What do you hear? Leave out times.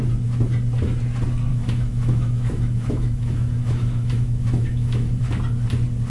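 Sneakered feet jogging in place on a carpeted floor: a continuous run of light footfalls, under a steady low hum.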